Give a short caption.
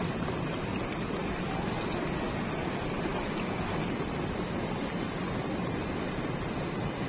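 Hot oil sizzling steadily in a frying pan on a wood fire as food fries.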